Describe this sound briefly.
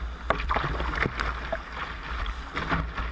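Foaming surf rushing and splashing around a sea kayak's bow as it moves through whitewater among rocks, heard close from the deck. A steady low rumble runs underneath, with frequent sharp splashes.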